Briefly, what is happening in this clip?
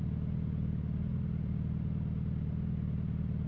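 Suzuki Hayabusa's inline-four engine idling steadily.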